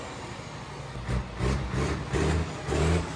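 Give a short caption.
DAF CF heavy recovery truck's diesel engine idling and blipped repeatedly, each short rev rising in pitch.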